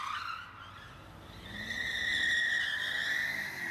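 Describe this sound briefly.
Tyres of a BMW 7 Series long-wheelbase sedan squealing as it drifts sideways, in two long screeches.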